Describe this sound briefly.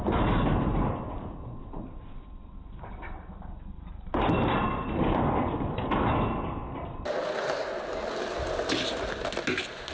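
BMX bike riding on concrete: tyres rolling.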